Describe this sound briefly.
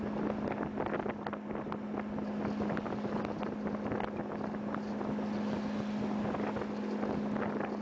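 Wind buffeting the microphone on the deck of a sailing schooner, a continuous rushing with many small gusts, over a steady low hum.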